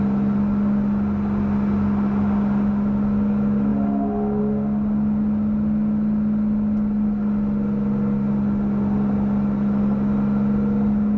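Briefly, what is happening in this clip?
BMW 325i's 2.5-litre straight-six engine at full throttle inside the stripped cabin.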